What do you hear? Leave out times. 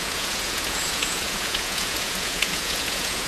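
Steady rain: an even hiss of falling rain with scattered sharper drop ticks throughout.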